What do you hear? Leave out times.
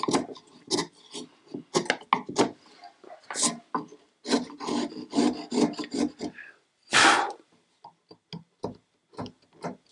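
Sharp hand chisel paring the wooden tenon of a stringed-instrument neck: repeated short scraping cuts taking off shavings, in runs broken by brief pauses.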